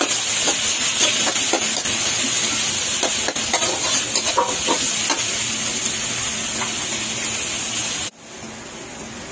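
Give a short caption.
Sliced onions and green chillies frying in a pan, sizzling steadily while a spatula stirs, scrapes and taps against the metal.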